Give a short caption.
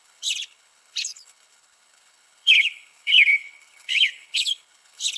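American robin singing: repeated groups of three to five clear, whistled caroling notes ("cheerio, cheerily, cheery-up") with short pauses between the groups, mixed with thin, very high "hisselly" notes.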